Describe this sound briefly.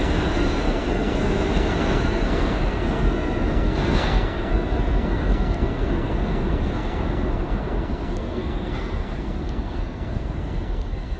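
Subway train passing through the station at speed: a loud, steady rumble of steel wheels on rail, with a few sharp clicks over rail joints.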